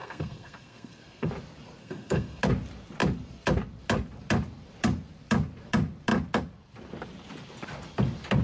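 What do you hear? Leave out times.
Hammer driving nails into the wooden edge formwork of a concrete bridge deck.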